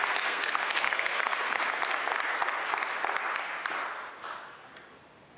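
Audience applauding, starting suddenly and dying away about three and a half to four and a half seconds in.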